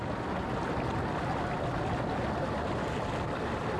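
Steady outdoor sea-and-wind noise: calm water washing against a harbour shore, with wind on the microphone, fading in at the start.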